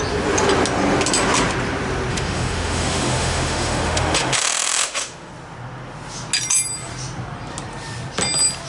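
Metal tools clinking and tapping on the steel frame and motor mount of a homemade coconut grater, with two sharper ringing clinks in the second half. A steady low hum runs through the first half and stops after a brief loud rush about four and a half seconds in.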